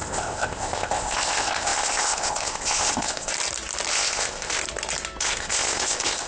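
Foil blind-box bag crinkling in the hands and being torn open: a dense run of sharp crackles.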